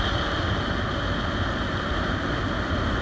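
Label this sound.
motorcycle wind noise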